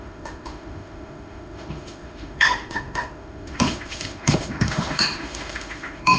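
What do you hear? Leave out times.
Metal spoon clinking and scraping against a ceramic bowl as chopped boiled egg is mixed, in irregular light taps.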